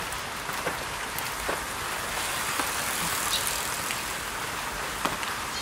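Light rain falling on an umbrella: a faint steady hiss with scattered sharp drop ticks, about one a second.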